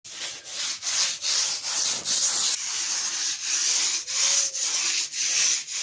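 Sanding sponge scrubbed back and forth over a hardened lime-plaster washbasin, a quick run of rasping strokes, about two to three a second.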